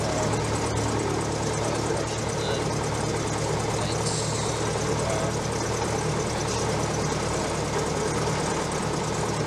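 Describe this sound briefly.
Cessna 172's piston engine and propeller idling steadily just after start, heard from inside the cabin.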